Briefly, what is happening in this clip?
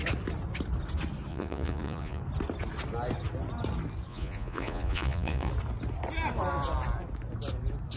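Tennis rackets striking the ball and the ball bouncing on a hard court.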